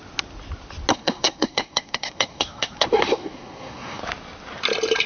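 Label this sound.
coffee pot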